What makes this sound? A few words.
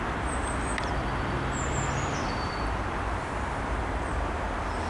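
bird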